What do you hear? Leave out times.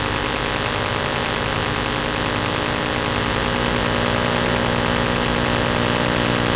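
A steady electrical-sounding hum with many fixed tones over a hiss, unchanging in level.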